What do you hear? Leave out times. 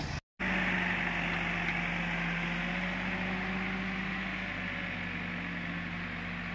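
Escorts Digmax backhoe loader's diesel engine running, its note and load shifting as the loader arm and bucket work the soil.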